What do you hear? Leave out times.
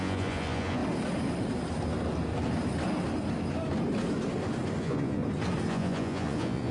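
Gabion basket wire-weaving machinery running steadily, a continuous loud mechanical noise.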